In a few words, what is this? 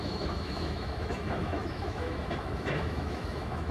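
train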